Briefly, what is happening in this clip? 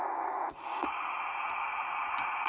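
Marko CB-747 CB radio's speaker giving out narrow-band static hiss with faint, garbled distant speech as the set is stepped across channels.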